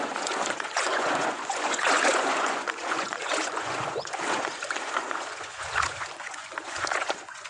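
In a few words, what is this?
fishing net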